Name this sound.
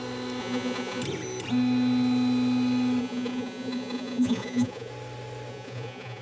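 3D printer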